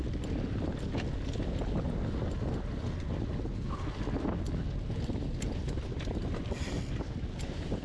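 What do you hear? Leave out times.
Wind buffeting the microphone of a camera carried on a bicycle during a trail race, a steady heavy rumble with many small rattles and clicks from the bike over the ground.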